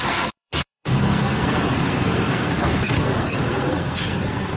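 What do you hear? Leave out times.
A vehicle idling, heard from inside the cab as a steady low hum.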